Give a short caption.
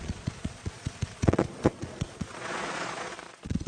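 Consumer firework cake firing.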